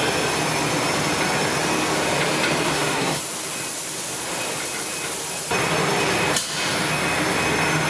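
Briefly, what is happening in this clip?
Machinery of a commercial popcorn production line running: a steady mechanical din with a low hum. The sound changes abruptly several times.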